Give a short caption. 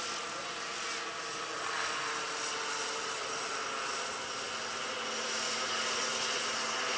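Large turbine-powered scale model helicopter flying overhead: a steady turbine whine mixed with rotor noise.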